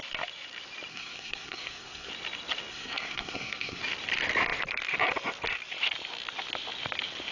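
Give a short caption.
A kitten's fur and paws rubbing and tapping against the camera and its microphone.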